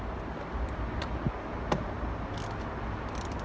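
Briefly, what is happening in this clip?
Socket ratchet clicking in short, scattered runs as the steering-wheel retaining bolts are tightened, over a steady low hum.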